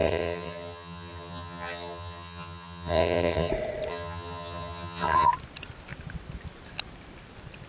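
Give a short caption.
Muffled water sounds heard through an underwater camera housing in shallow water.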